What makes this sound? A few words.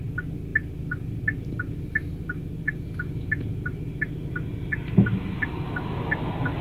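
turn signal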